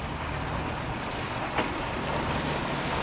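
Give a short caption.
Off-road SUV engine running low and steady under a broad rushing noise of tyres, wind or water that grows steadily louder as the vehicle moves along the trail.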